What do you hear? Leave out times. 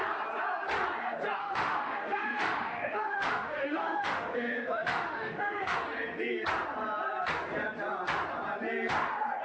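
A crowd of mourners doing matam.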